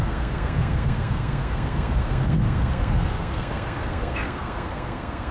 210830 Femahrn BackyardQietMorning F
Wide angle recording of a quiet afternoon in a small neighborhood in Fehmarn, a large island off the West German Baltic Riviera. It is sunny and warm, diverse crows and seagulls can be heard in the background.
The recorder is exactly at and about 1 meter above the shoreline.
These are the FRONT channels of a 4ch surround recording.
Recording conducted with a Zoom H2n.
ambiance, neighborhood